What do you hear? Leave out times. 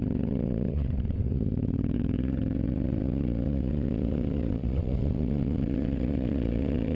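Honda Varadero 1000's carburetted V-twin engine pulling the motorcycle along a winding road, its pitch climbing under throttle and dropping back again and again as the rider accelerates out of bends and eases off.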